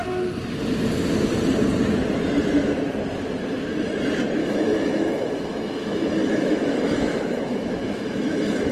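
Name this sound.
passenger train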